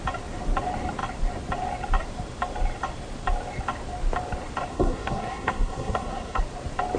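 Low-temperature Stirling engine running on the heat of two incandescent light bulbs, giving faint, even ticks about two to three times a second.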